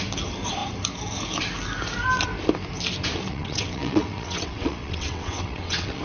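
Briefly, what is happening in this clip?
Close-up chewing of pieces of baked clay pot and chalk paste, heard as irregular crisp crunches and clicks.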